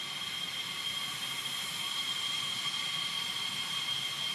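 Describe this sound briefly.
F-15E Strike Eagle's twin turbofan engines at taxi power: a steady high-pitched whine over a rushing hiss, growing louder as the jet taxis closer.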